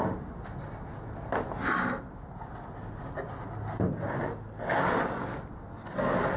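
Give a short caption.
Plywood box parts handled on a wooden workbench.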